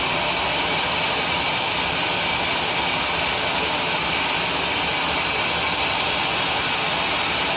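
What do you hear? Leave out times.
Sawmill saw running steadily through a teak log: an unbroken, even noise with a faint steady whine over it.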